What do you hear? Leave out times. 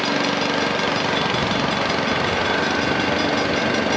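Union Pacific diesel locomotives running past close by, a loud steady engine and rail noise.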